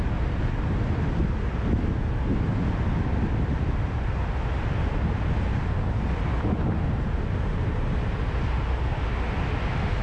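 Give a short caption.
Steady low rumble of city traffic and wind noise on the microphone.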